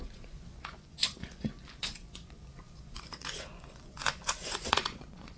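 Close-up eating sounds: chewing a mouthful of Thai spicy blue crab salad, with wet chewing and irregular sharp crunches that come in a cluster a little past the middle.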